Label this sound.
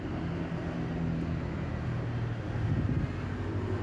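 traffic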